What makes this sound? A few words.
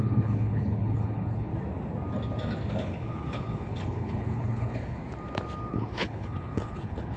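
reversing alarm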